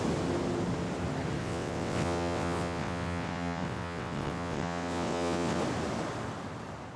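Surf washing onto a beach, coming in slow surges, then fading out over the last couple of seconds.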